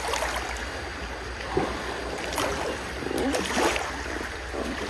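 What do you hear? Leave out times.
River water splashing and sloshing as two Asian elephants wrestle and play in it: a steady wash of moving water with irregular louder splashes.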